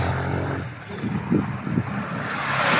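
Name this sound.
engine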